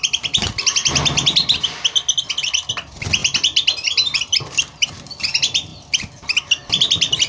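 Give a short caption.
European goldfinch chattering calls: rapid, high twittering notes in close-packed bursts, with hardly a break. This is the 'batbata' contact chatter that goldfinches use to call to one another and signal their presence, and it is known for setting caged goldfinches singing.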